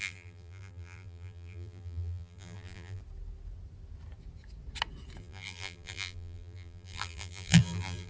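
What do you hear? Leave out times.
A Nessmuk-style fixed-blade knife handled in its hard Kydex sheath: faint clicks and rustles.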